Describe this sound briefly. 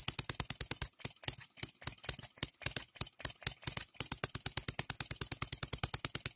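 Engine DIY three-stroke, non-compression model gasoline engine running, fired by a 12V buzz coil. It makes a fast, even string of sharp pops and rattles, with a few brief dips where it stumbles.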